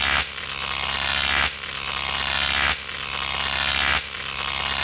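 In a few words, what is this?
buzz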